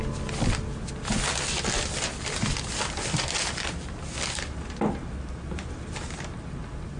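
Paper rustling and crinkling as large sheets of paper are handled and unrolled, with one sharp knock about four and a half seconds in.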